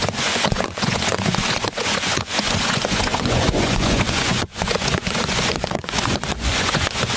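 Heavy rain falling, a loud dense patter with many drops striking close to the microphone. It stops abruptly near the end.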